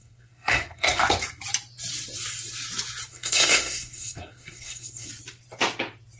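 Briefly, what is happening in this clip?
Clinks, taps and rattles of a food chopper's bowl and lid being handled and chopped nuts being tipped out onto a glass plate.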